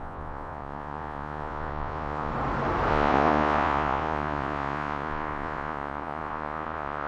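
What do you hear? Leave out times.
Road traffic passing close by.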